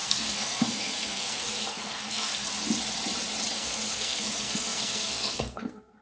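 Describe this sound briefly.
Water running from a bathroom sink tap as a man rinses his head under it, with a few small splashes and knocks.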